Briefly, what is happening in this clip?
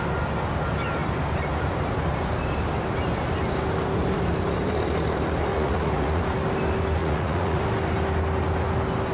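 Ferry's engines running with a steady low rumble as it manoeuvres in harbour.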